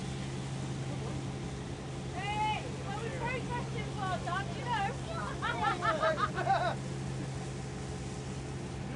The Sound, Plymouth - Fishing for Leave
I met a fisherman called Dave who invited me out onto his boat to record a pro-Leave demonstration that he was going to be part of. A fleet of local fishing boats did a couple laps around the Sound before sitting by the waterfront for a couple of minutes to make some noise.